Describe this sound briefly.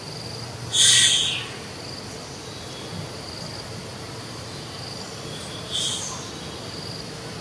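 Insects trilling steadily.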